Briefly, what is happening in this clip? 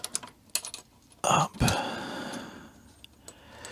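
Small metallic clicks and taps as a nut and bolt are worked by hand on the foot peg bar bracket of a Honda CB200.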